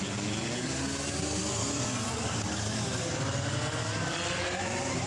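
Several figure-8 race cars running around the track at once, their overlapping engine notes rising and falling as they accelerate and lift off.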